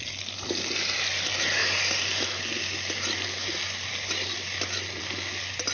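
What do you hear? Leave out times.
Metal spatula scraping and clicking against an aluminium kadai as pieces of amra (hog plum) are stirred in hot oil with spices, over a steady sizzle.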